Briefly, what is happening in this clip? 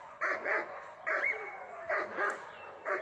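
Belgian Malinois barking repeatedly at a helper in protection training.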